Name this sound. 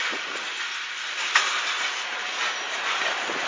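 freight train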